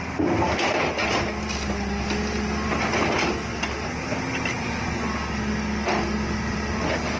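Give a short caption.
JCB crawler excavator's diesel engine running steadily under hydraulic load as the bucket digs into a hillside of soil and rock. Short bouts of clattering and crunching from rocks and earth striking the bucket break in repeatedly.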